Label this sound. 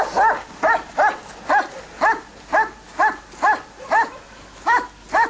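dog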